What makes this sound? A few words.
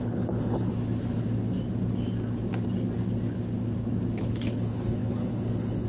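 hum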